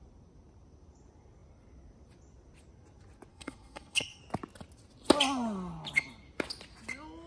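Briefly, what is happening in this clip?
Tennis rally on a hard court.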